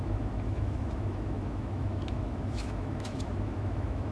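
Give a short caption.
Magic: The Gathering cards sliding against each other as they are moved through the stack one by one: a dozen or so short, soft swishes at uneven intervals, over a steady low background rumble.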